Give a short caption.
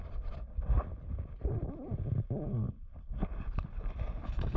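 Water sloshing and splashing.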